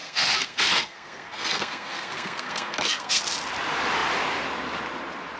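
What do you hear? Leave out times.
A steel spade digging into scalpings (fine crushed stone) in a bulk bag.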